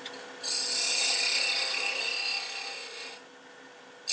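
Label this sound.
wood lathe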